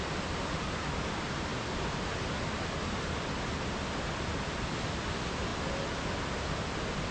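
Waterfall cascading over wide rock slabs into a pool, a steady, even rush of water.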